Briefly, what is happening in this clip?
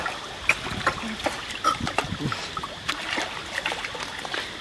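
Macaques splashing and sloshing as they swim and play in a pool of water.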